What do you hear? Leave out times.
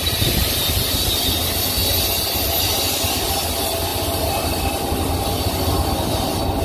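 Amtrak Superliner passenger cars rolling past on curved track.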